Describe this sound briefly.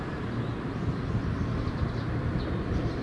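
Outdoor shoreline ambience: a steady low rumble with faint bird chirps scattered throughout.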